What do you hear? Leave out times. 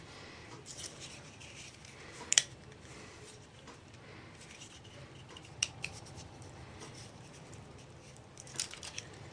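Handling noise of small plastic and metal kit items: scattered clicks, taps and short rustles as they are picked up and fiddled with by hand.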